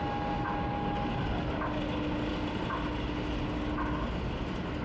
Rijeka, Croatia, Brajdica - KT Brajdica
Primorsko-Goranska županija, Hrvatska